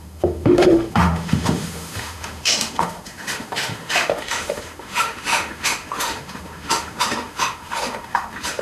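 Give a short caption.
Golden retriever crunching and chewing pieces of raw cucumber.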